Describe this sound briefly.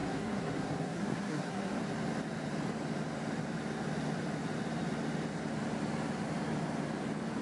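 Cabin noise of a Cessna 172SP in flight: its Lycoming IO-360 four-cylinder engine and propeller running steadily, a low hum with an even rush of air noise over it.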